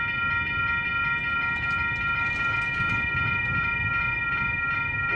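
Grade-crossing warning bell ringing rapidly, about four strikes a second, as the crossing lights flash and the gate arm lowers for an approaching train. Near the end, an approaching locomotive's multi-tone horn begins to sound.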